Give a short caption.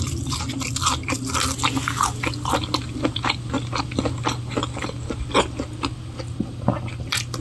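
Someone chewing crunchy battered, deep-fried Korean angelica tree shoots (dureup twigim).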